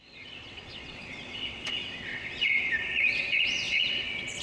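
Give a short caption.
Outdoor wetland ambience fading in.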